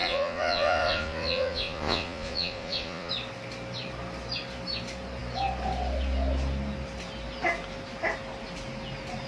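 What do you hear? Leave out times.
Chickens and small birds calling: rapid high chirps go on throughout, with a few lower clucking calls.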